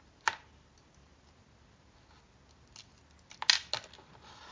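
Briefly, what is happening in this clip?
Small metal clicks and light scrapes of a lock cylinder, key and tweezers being handled. There are a handful of sharp, separate ticks.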